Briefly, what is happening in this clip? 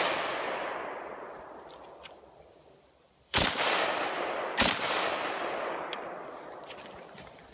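AK-pattern (Kalashnikov) rifle firing five single shots.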